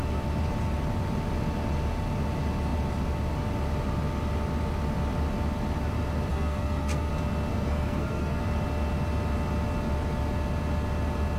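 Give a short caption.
Steady flight-deck noise of an Airbus A320 in its climb after takeoff: a constant low rumble of engines and airflow with a faint steady hum on top.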